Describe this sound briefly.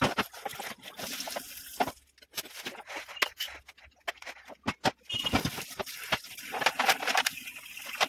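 Refrigerator trays, bins and glass shelves being washed by hand at a steel sink: running tap water splashing, with many short knocks and clatters of plastic and glass being handled.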